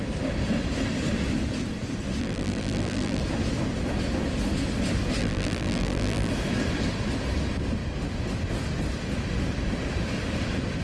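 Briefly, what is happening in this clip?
Freight train of tank cars and hoppers rolling steadily past, its steel wheels clicking over the rail joints above a continuous rumble.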